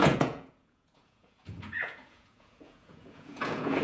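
Kitchen cupboard doors being handled: a knock with a short clatter at the start, another knock about two seconds in, then rustling as a wall cabinet is opened near the end.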